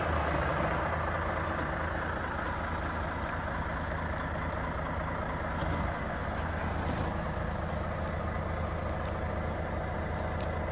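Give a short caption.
Volvo FH500 truck's 13-litre straight-six diesel idling steadily, heard from inside the cab.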